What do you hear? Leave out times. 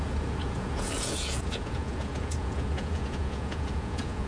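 Small clicks and soft rustles of hands handling food and its plastic and styrofoam packaging.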